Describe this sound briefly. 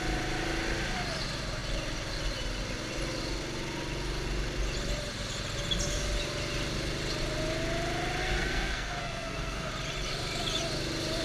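Go-kart engine running hard.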